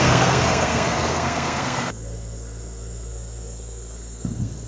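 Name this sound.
engine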